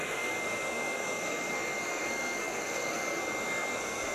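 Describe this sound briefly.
Corded hot air rework station blowing, warming up: a steady rush of air with a thin, steady high whine through it.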